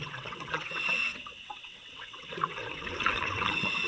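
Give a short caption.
A diver breathing underwater through a regulator.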